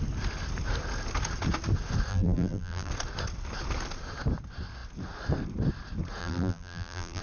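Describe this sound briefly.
Giant Reign mountain bike descending a wet dirt trail at speed, heard from a bike- or helmet-mounted action camera: constant wind rush and tyre rumble with a busy rattle and knocking from the bike over bumps.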